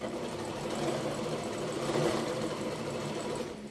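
Janome N3000 sewing machine running steadily as it stitches a decorative pattern. It starts up just after the start and stops near the end.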